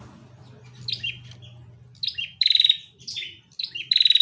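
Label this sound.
songbird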